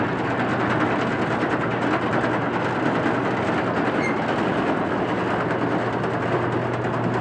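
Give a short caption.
1935 George White & Sons threshing machine, driven by an electric motor at a fraction of its working speed, running steadily: a continuous clatter and whir of belts, pulleys and shaking parts over a low steady hum.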